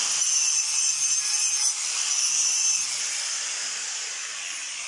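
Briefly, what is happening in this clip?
Electric angle grinder with a knotted wire wheel brushing a fresh flux-core weld on steel tube, cleaning off the slag.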